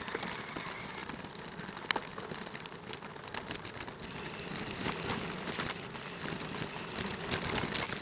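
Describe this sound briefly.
Sped-up riding noise of an electric bike on a dirt field track.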